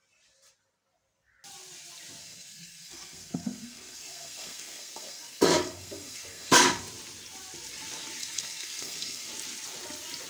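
Chopped onion, ginger and garlic sizzling in hot oil in a clay pot, being fried to light brown while stirred with a wooden spatula. The sizzle starts suddenly after a short silence, and the spatula knocks sharply against the clay pot a few times midway, twice loudly.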